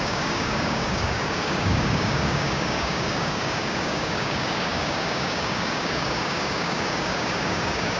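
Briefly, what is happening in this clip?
Heavy rain pouring down in a steady rush.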